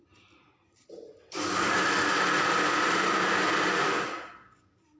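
A loud, steady rushing noise from an off-camera household appliance starts suddenly about a second in, runs for about three seconds, then dies away, after faint small handling sounds.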